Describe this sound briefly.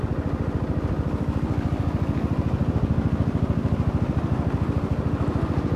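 A water pump's engine running steadily with an unchanging low hum, while its discharge pours into the pond in a steady splash.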